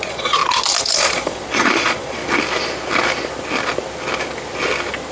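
A Pringles potato crisp bitten into with a sharp crunch about half a second in, then chewed with a run of softer crunches, about two a second.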